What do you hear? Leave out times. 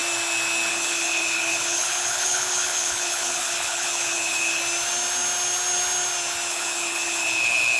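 Handheld high-speed rotary tool spinning a rubber abrasive wheel against the rusty steel braking surface of a motorcycle brake drum, a steady whine whose pitch wavers slightly as the wheel is worked back and forth: grinding the rust off the drum.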